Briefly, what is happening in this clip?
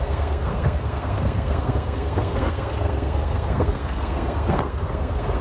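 Air-ambulance rescue helicopter flying low overhead, its rotor and turbine engines making a loud, steady, deep rumble. The rotor downwash buffets the microphone.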